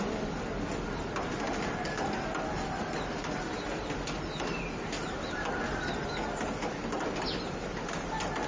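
Several birds calling together: many short sharp chips and brief whistled notes overlapping at an uneven pace, over a low steady background hum.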